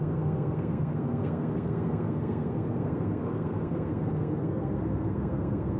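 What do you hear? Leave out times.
Steady engine hum and road noise of a car driving along, heard from inside the cabin.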